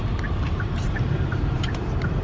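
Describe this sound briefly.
Car cabin noise while driving: a steady low road and engine rumble.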